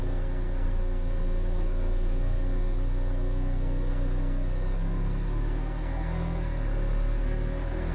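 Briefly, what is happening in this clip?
Vauxhall Corsa SRi's petrol engine running at low revs as the car reverses slowly into a garage, its note shifting slightly up and down.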